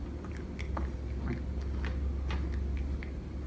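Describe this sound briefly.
Cat chewing dry kibble: faint, irregular crunching clicks over a low steady hum.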